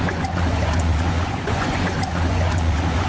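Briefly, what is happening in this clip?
Steady low drone of a passing inland cargo ship's diesel engine, with water washing over it.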